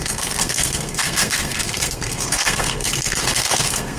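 Foil wrapper of a Panini Phoenix football card pack crinkling as it is torn open by hand: a run of irregular crackles, loudest about a second in and again near the end.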